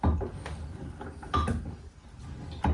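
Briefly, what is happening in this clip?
Irregular metal clunks, clicks and scrapes as the steel quill of a 1937 Walker Turner drill press is worked up into the head to engage the spline shaft and feed pinion.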